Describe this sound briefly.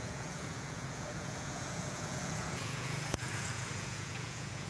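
A steady low rumble of background noise.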